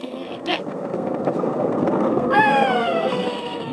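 Small hard wheels rolling over asphalt, a steady rumble that grows louder toward the middle and then eases a little. A long drawn-out voice sound falls slowly in pitch from a little past halfway.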